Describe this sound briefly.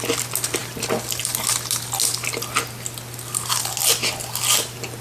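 Close-miked eating: a person chewing and crunching green papaya salad, fried fish and raw greens.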